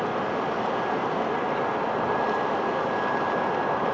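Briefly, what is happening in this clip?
Steady mechanical drone with a thin, even whine from the CMV Columbus cruise ship as it pulls away from the quay.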